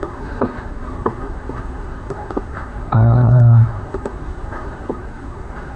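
Scattered single clicks of a computer mouse over a faint steady electrical hum. About halfway through, a brief low humming sound lasting under a second is the loudest thing.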